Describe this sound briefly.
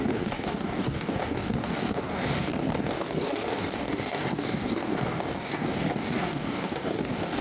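A dense barrage of fireworks and firecrackers going off all at once, countless pops and bangs blending into one steady crackle that never lets up.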